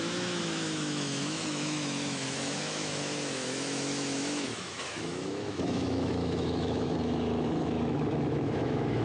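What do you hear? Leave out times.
Super stock pulling tractor's engine, a John Deere 7280, running at full throttle under the load of the sled.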